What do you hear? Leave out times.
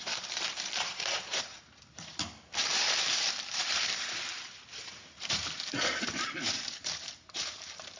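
Crumpled parchment paper crinkling and rustling in fits and starts as it is pressed into a banneton basket and trimmed with scissors.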